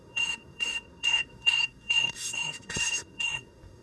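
A 486 motherboard's PC speaker sounds a run of eight short, evenly spaced beeps of one pitch, about two a second. This is the AMI BIOS error beep code for a failed display memory test, given because no video card is installed. Some handling rustle and a couple of clicks come midway.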